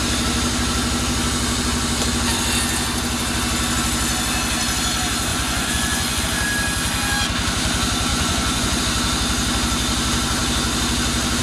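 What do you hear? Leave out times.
Band sawmill running while its blade rips a soft albasia (sengon) log lengthwise into boards: a steady machine drone with a fine rapid pulse underneath. The high hiss steps up and down several times as the cut goes on.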